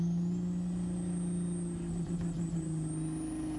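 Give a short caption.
Cab-over semi tractor's diesel engine at full throttle, pulling a weight-transfer sled.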